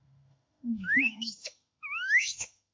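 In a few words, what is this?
monkey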